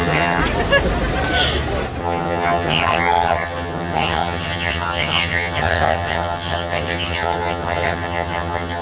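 Several people talking at once, indistinct, over a steady low engine rumble.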